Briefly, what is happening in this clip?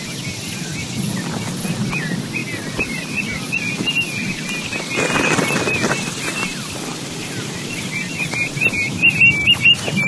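Birds chirping and twittering steadily. Short bursts of sharp, higher clicking notes come a few times.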